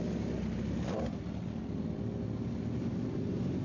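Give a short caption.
Motorcycle engine running steadily at idle.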